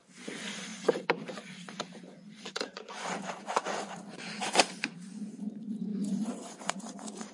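Food-preparation handling sounds: a wooden spatula scraping and clicking against an enamel bowl as a crumbly filling is mixed, then rustling and scraping as a large stuffed flatbread is handled on a saj griddle. Scattered sharp clicks, the loudest a little before four and a half seconds in.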